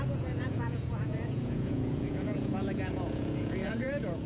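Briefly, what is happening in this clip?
A steady low mechanical hum under people talking.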